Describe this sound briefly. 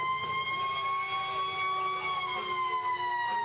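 Fire truck sirens sounding together.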